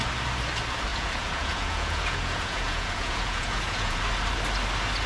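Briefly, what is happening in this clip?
Steady rain falling on a wet tiled patio, with scattered drops ticking close by and a low, uneven rumble underneath.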